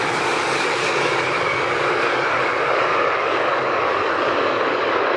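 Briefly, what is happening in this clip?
Airbus A350 airliner's Trent XWB jet engines on landing.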